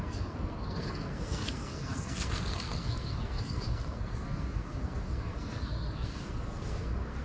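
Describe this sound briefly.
Small birds chirping in short, rapid runs of high notes several times, over a steady low rumble.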